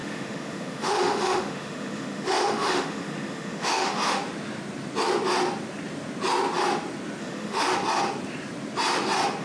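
A boxer's short, forceful exhalations in time with his punches while shadowboxing side hooks: seven quick double breaths, one pair a little more than a second apart.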